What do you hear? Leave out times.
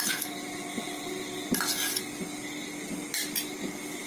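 Steel spoon scraping and clinking against a small steel bowl and an aluminium pan as ghee is scooped out.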